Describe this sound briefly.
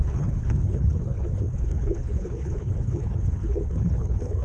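Water rushing and slapping irregularly against the hull of a 12-foot flat iron skiff running downwind through small waves, with wind buffeting the microphone.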